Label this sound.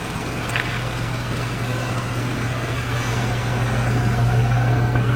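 hum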